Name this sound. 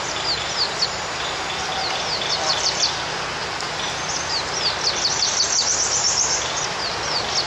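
bird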